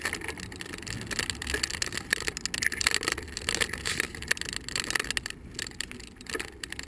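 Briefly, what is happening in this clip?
Bicycle riding noise: steady tyre rumble on asphalt and wind on the microphone, with frequent small rattles and knocks as the bike rolls over the pavement.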